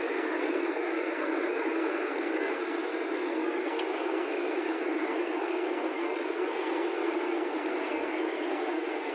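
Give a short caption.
Diesel engine of a Tata 315V backhoe loader running steadily.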